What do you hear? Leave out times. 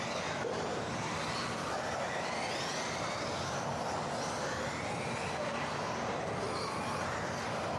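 Several radio-controlled off-road racing cars with modified-class brushless electric motors racing together. Their motors whine in pitch glides that rise and fall over and over as the throttle is opened and closed, over a steady background of noise.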